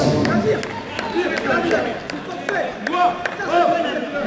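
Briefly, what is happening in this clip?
Live mini-football game sound: men's voices calling out over the play, with a scatter of sharp ball kicks and knocks.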